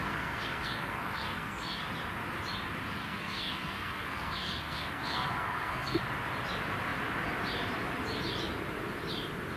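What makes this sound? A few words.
bird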